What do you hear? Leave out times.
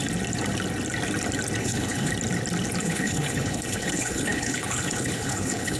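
Aquarium water bubbling and trickling steadily from the tank's aeration, a constant fizzing hiss with fine crackles of bursting bubbles.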